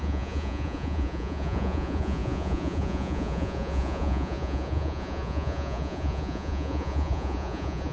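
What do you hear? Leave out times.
Bucharest Metro train running in a station, a steady rumble.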